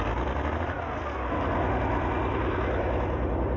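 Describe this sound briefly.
International 460 tractor engine running steadily with an even low pulse.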